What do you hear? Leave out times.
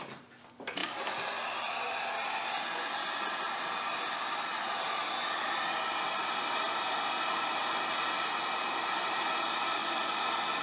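A few light handling clicks.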